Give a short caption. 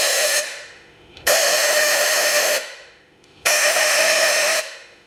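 Compressed-air blow gun hissing in four short blasts, each starting sharply and trailing off, the last two longer, as its nozzle blows dirt out of the spark plug wells before the plugs are removed.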